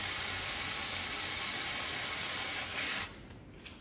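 Aerosol bug spray can hissing in one long continuous spray that cuts off suddenly about three seconds in.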